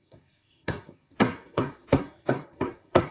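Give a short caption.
Kitchen knife chopping mushrooms on a cutting board.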